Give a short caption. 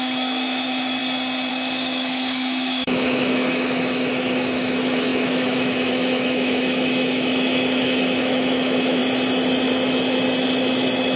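Gas forge burner running with a steady rushing noise and a low steady hum.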